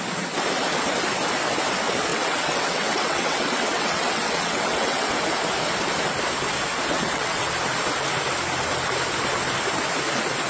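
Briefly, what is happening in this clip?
Shallow stream running over rocks.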